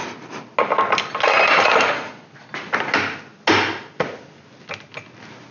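Metal clinking and knocking as a Sky Hook portable crane boom and its hoist chain are handled and seated onto a lathe's tool post dovetail. A dense run of clinks and rattles comes about half a second in, then a few separate knocks, fading to light ticks.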